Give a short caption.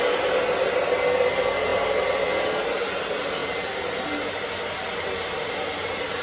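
Handheld hair dryer running steadily.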